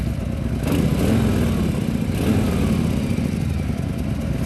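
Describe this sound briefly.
Harley-Davidson 114 cubic inch V-twin running through Jekill & Hyde slip-on mufflers. It idles and is blipped on the throttle several times, each blip a short, louder swell.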